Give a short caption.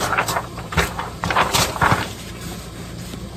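Large sheets of paper and card being handled and shifted on a cutting mat.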